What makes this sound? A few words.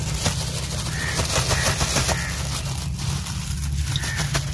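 bird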